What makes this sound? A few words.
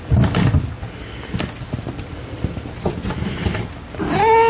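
cat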